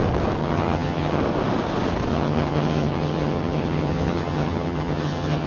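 Steady wind buffeting the microphone over vehicle and road noise while riding.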